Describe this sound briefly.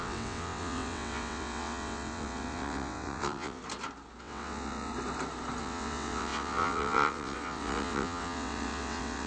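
Caterpillar 312 hydraulic excavator's diesel engine running steadily under digging load, with a high hydraulic whine that comes and goes as the boom and bucket work.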